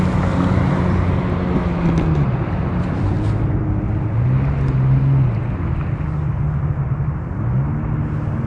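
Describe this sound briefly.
An engine running steadily.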